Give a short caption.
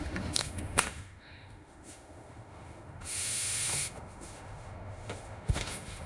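Clicks and handling around a 3 kVA UPS as its front panel is worked.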